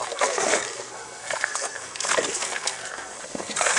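Hooked bass thrashing and splashing at the water's surface as it is brought to the boat: several splashes, the loudest near the end.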